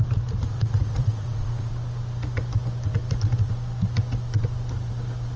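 Typing on a computer keyboard: irregular clusters of keystroke clicks, with a steady low hum underneath.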